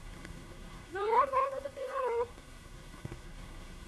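A puppeteer's high, whining non-word voice for a small puppet character: a cry about a second in that rises in pitch, wavers, breaks briefly, then trails off.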